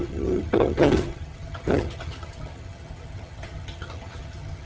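Plastic jugs of buttermilk being shaken and handled on a wooden table: a quick run of knocks and thumps in the first two seconds, the two heaviest about one and two seconds in, then only faint handling.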